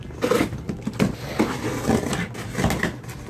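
Cardboard box being cut open with scissors and its flaps pulled apart: a run of short scrapes, rustles and knocks, the loudest about three and a half seconds in.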